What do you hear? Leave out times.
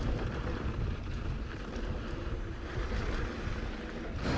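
Wind buffeting the microphone of a bike-mounted action camera as a mountain bike descends a rocky dirt trail at speed, with the rumble of tyres on loose dirt and stones. A few sharp knocks and rattles from the bike over rocks.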